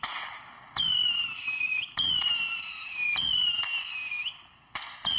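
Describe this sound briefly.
Whistling fireworks going off one after another.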